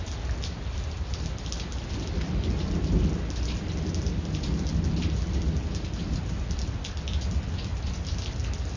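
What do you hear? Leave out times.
Steady rain during a thunderstorm, with many close drops ticking.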